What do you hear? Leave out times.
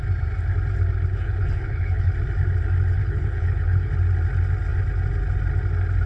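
Evinrude E-TEC 150 HO outboard, a two-stroke direct-injection V6, running steadily while pushing the boat along, with a loud, even low drone and no change in pitch.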